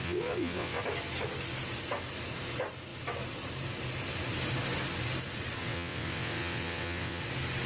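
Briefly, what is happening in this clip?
Sliced bamboo shoots stir-frying in a wok: steady sizzling.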